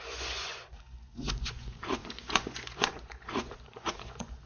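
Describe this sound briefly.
Close-miked eating: crunchy bites and chewing of a cream-filled baked snack, with many sharp crackles throughout.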